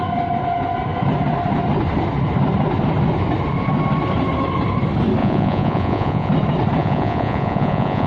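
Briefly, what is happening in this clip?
Electric multiple-unit suburban train passing close by, a continuous loud rumble and clatter of coaches running on the track.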